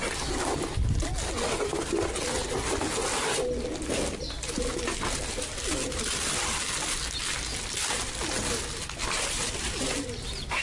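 Cardboard and plastic bubble wrap crackling and rustling as a shipping package is opened by hand, in irregular handling noises with several louder crinkles. Birds calling in the background.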